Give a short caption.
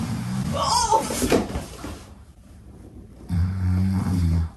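A man's loud put-on snoring.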